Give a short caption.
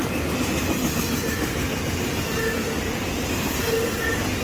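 Double-stack intermodal container cars of a CSX freight train rolling steadily past: a continuous loud rumble of steel wheels on the rails, with clickety-clack over the rail joints.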